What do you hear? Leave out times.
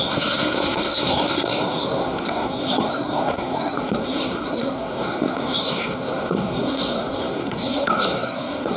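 Platform high heels tapping and scraping on a gritty concrete floor: scattered sharp clicks of the heels and soles.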